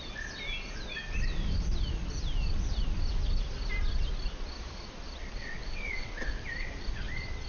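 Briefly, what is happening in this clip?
Birds chirping and calling, many short chirps and quick falling whistles, with a faint high note repeating underneath.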